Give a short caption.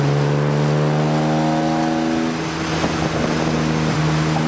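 Race car engine heard from inside the cockpit, accelerating hard through the gears.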